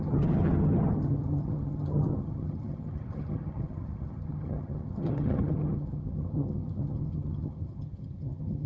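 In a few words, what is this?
thunder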